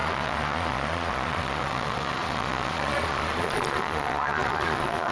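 Steady outdoor background noise with faint, distant voices of people talking, most noticeable near the end.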